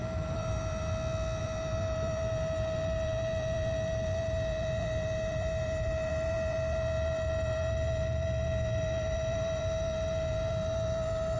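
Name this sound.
hydraulic pump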